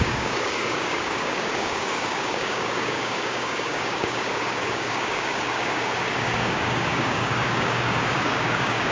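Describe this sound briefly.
Creek water running over small cascades and stepped rock ledges.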